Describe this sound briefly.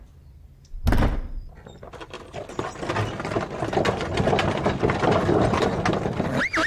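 Horse-drawn cab.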